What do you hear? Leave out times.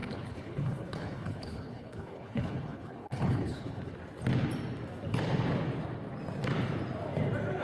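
Futsal ball being kicked and bouncing on a wooden hall floor, sharp thuds echoing in a large sports hall.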